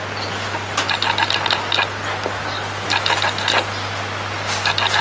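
Havanese puppies scuffling on a tiled floor: quick clusters of light clicks and taps, likely claws on the tile, about half a second in, around two and a half seconds in and again near the end, over a steady low hum.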